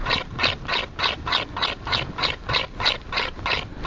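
Footsteps crunching through snow at a brisk walking pace, about three steps a second, stopping near the end.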